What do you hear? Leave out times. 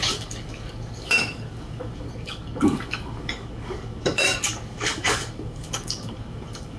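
Light, irregular clinks and taps of cutlery and food on plates as people eat at a table.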